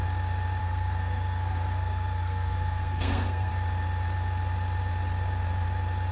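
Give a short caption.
Steady low machine hum with a thin steady whine above it, broken only by a few faint clicks.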